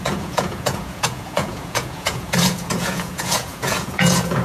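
Coarse salt being stirred with a wooden spoon in a dry stainless steel pan, over a steady ticking about three times a second. Near the end the pan gives a brief ringing knock.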